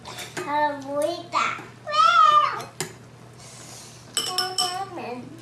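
A small child's voice talking in short high-pitched phrases, with a few sharp clinks of utensils on dishes near the end.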